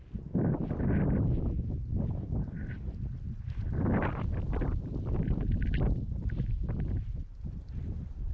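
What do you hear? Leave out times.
Footsteps in deep snow, irregular crunches, with wind rumbling on the microphone.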